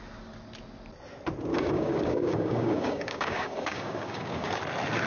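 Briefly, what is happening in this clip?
Skateboard wheels rolling loudly over pavement, with several sharp clacks of the board.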